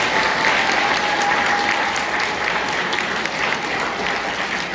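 Audience applauding: dense, steady clapping that eases off slowly toward the end.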